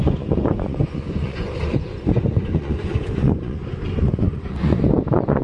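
Wind buffeting the microphone outdoors: a loud, gusting low rumble that rises and falls unevenly.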